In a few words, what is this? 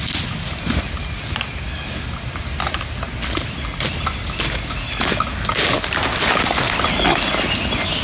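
footsteps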